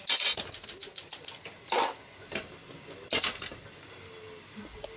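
Metal kitchen utensils clinking and clattering against a pot and the counter: a quick run of clicks over the first two seconds, then two louder clatters about two and three and a half seconds in.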